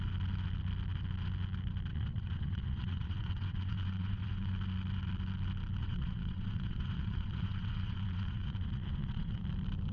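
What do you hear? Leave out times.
Ultralight aircraft's engine and propeller running steadily, heard from inside the cockpit.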